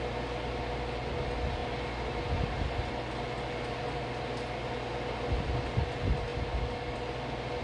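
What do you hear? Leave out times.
A steady machine hum with several fixed tones, with irregular low thuds now and then.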